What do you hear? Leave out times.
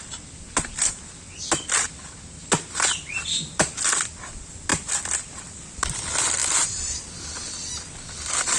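Machete blade chopping into the husk of a green coconut.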